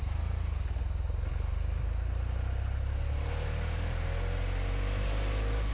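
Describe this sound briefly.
Wind rumbling on the microphone with the engine of a moving small goods pickup truck, heard from outside its cab.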